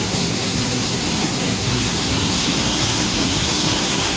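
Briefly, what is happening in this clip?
Water rushing steadily down a rocky waterfall cascade, an even, unbroken noise of white water pouring over stone into a pool.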